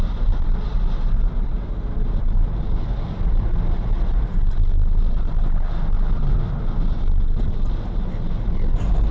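Car driving at about 55–60 km/h, heard through a dashcam inside the cabin: a steady, loud low rumble of road and engine noise with tyre hiss. It cuts off abruptly near the end.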